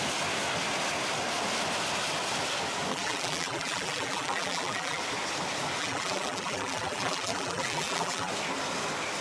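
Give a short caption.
POWERPLUS mobile stone crushing plant running: a steady, loud mechanical din of the crusher and conveyors, with crushed stone pouring off the conveyor belts onto stockpiles.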